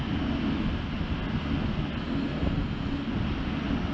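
Komatsu PW98MR-6 wheeled excavator's diesel engine running steadily while the operator works the dozer blade and arm, with wind buffeting the microphone.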